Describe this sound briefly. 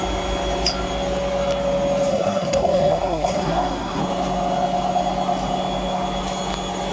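Whirlpool FL 5065 front-loading washing machine running its 600 rpm spin with an unbalanced load: a steady motor whine with several held tones over a low rumble.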